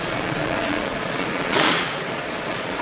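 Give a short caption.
Steady machinery hum and noise of a factory floor.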